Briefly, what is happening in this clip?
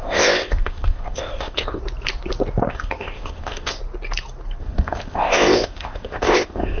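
Close-miked chewing and biting by a person eating sauce-glazed meat. Many sharp, wet mouth clicks come at irregular intervals, with a few louder bites standing out.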